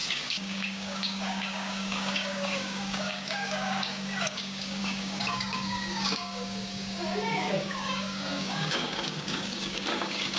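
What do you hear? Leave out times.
Peanut peyek, rice-flour batter studded with peanuts and chili, sizzling as it deep-fries in hot oil in a wok.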